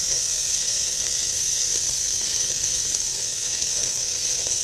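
Marinated elk steaks sizzling steadily on a very hot grill grate.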